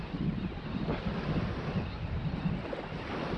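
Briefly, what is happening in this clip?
Wind buffeting the microphone over small waves washing against the rocky shore.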